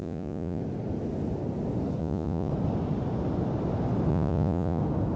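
Surf breaking on a pebble beach: a steady rushing of waves that swells to its loudest about four seconds in.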